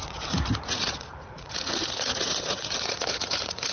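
Plastic food bag crinkling and rustling as it is handled, starting about two seconds in with irregular sharp crackles.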